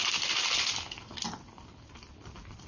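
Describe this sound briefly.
A camping pot lid clacks as it is lifted off a pot of boiling ramyeon.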